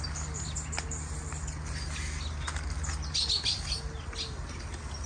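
Small aviary birds, finches and softbills, giving scattered faint chirps and calls, with a brief flurry of high chirps about midway, over a steady low rumble.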